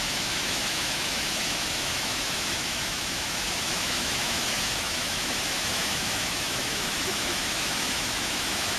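Shiraito Falls: many thin streams of water spilling over a wide cliff face into a pool, heard as a steady, even rush of falling water.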